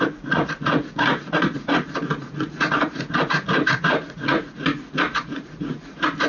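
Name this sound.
scratch stylus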